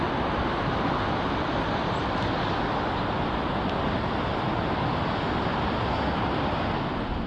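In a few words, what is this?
outdoor ambience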